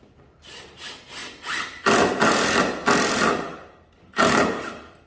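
Cordless drill driving screws into wooden bracing boards: a few short bursts of the motor, then the screw grinding into the wood in a long run about two seconds in and a shorter one near the end.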